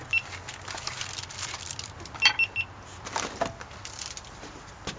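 Cardboard box and plastic wrapper crackling and rustling as a box of refrigerated pie crust is opened and the rolled crust pulled out, with sharp clicks among the rustles. A few short high peeps sound, one near the start and a quick run of them about halfway through.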